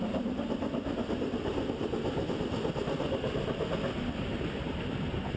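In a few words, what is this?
steam train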